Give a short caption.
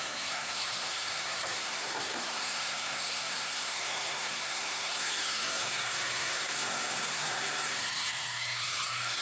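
Circular saw mounted under a homemade saw table starting up and running with a steady whine.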